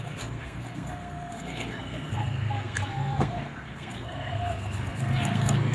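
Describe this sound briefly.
Soft rasping of boiled potato rubbed on a small metal hand grater over a steel plate, with a few faint clicks of the grater. Birds call in the background.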